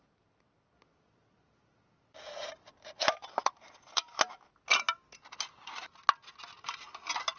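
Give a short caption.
Close-up handcraft noises: a dense, irregular run of metallic clicks, taps, scrapes and crinkles as small metal parts and a drink can are handled and worked by hand.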